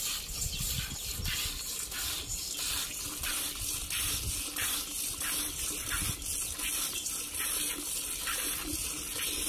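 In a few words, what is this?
milk squirt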